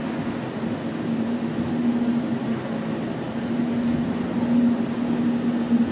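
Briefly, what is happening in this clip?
Cabin noise inside a moving DCC Doppelmayr Cable Liner people-mover car: a steady hum with one constant low tone.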